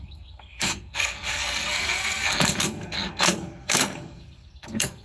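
Handling of a cordless impact wrench and a freshly loosened steering-wheel bolt: a series of sharp metal clicks and knocks, with a rough rattling stretch lasting about a second, about one and a half seconds in.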